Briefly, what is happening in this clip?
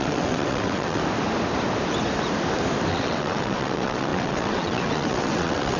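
Steady rush of fast-flowing river water around a wading angler's legs.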